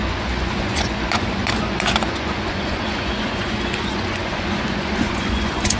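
Hand butchering of a goat head with a knife: a few sharp clicks and taps between a half and one and a half seconds in, and one more near the end, over a steady low background noise.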